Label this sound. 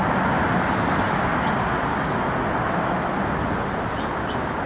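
outdoor ambience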